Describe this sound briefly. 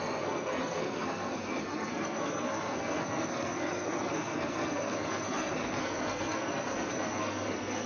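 CY70-II twin-screw puffed-snack extrusion line running: a steady mechanical din of motors and conveyors, with a thin high whine over it.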